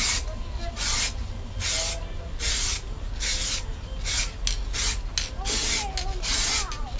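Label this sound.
spray can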